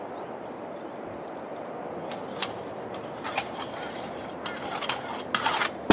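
Stunt scooter rolling on concrete, then a run of knocks and scrapes as it hits and grinds a metal handrail beside stairs, with one sharp bang about five and a half seconds in.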